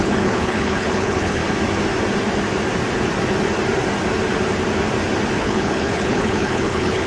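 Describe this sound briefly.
Steady cooling-fan noise from a Cisco router chassis and the equipment rack: a constant rush with a faint, steady high whine and a low hum under it.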